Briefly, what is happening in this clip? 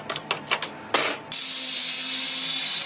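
Angle grinder with a thin cutting disc slicing through a stainless steel sheet.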